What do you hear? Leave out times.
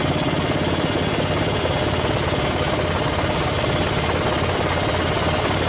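Helicopter running steadily, heard from aboard: continuous rotor and turbine noise with a steady high whine.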